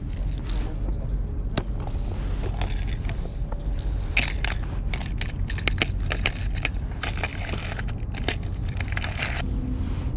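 Steady wind rumble on the microphone, with a run of small clicks, rattles and scrapes from hands swapping a lure at the line clip and rummaging in a lure box; the clicking stops near the end.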